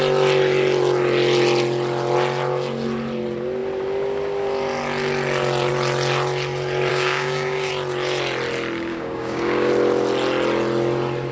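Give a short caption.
Jet sprint boat engine racing hard.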